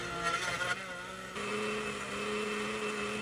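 Countertop blender puréeing mango chunks: the motor starts suddenly and runs with a wavering pitch at first, then settles into a steady, slightly higher whir about halfway through before stopping near the end.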